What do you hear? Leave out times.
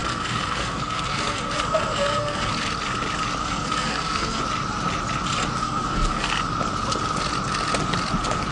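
Camera shutters firing in short bursts of quick clicks, scattered irregularly, over a steady high-pitched hum.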